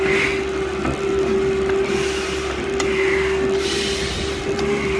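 Steady motor whine of a stair-climbing machine running under a climber, with hard breaths hissing through a full-face respirator mask about once a second.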